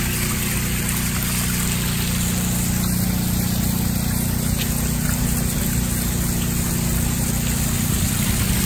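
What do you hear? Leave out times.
Backyard koi pond waterfall splashing and trickling into the pond, growing slowly louder as it draws near. A steady low hum runs underneath.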